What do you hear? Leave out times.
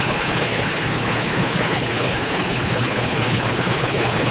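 Metro-North electric commuter train running on the rails.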